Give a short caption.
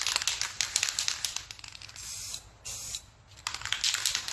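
Aerosol spray paint can spraying in hissing bursts.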